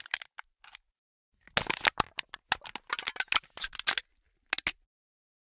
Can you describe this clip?
Recorded two can / tins with beer